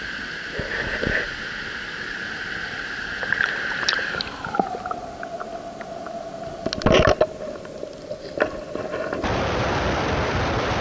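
Muffled stream water gurgling, with a few sharp knocks and splashes from hands working in the water, heard through a camera dipped under the surface. About nine and a half seconds in it gives way to a steady, even rush of car road noise.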